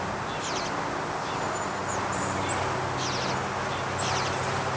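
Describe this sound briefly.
Birds chirping.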